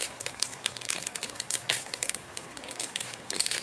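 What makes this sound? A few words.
plastic wrapper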